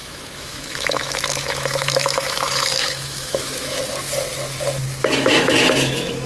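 Vegetable stock poured onto risotto rice in a hot pan over charcoal, sizzling, then a wooden spoon stirring and scraping the rice against the pan from about a second in, with a quick run of clicks near the end. It is the stage of risotto making where the first portion of stock goes onto the rice after the wine has cooked off.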